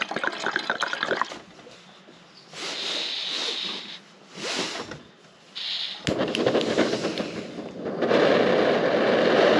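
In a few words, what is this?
camp stove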